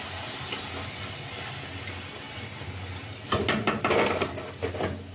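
A faint steady hiss from hot frying oil in a kadai. About three and a half seconds in comes a second and a half of clinks and clatter of metal utensils against the pan.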